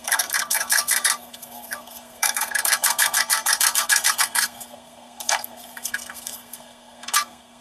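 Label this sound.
ratchet wrench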